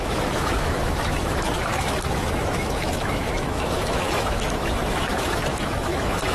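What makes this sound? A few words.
shallow water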